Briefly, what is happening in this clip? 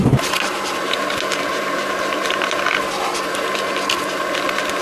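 Fabric drawer bins being handled and pushed into a metal-frame dresser: light rustling and scraping with scattered small clicks and knocks.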